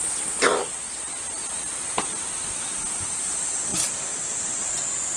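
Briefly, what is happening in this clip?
Steady, high-pitched drone of insects.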